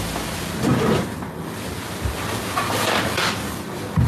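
A few scattered kitchen handling sounds: short knocks and rustles about a second in and twice near three seconds, then a soft low thump near the end, like a drawer or cupboard being worked.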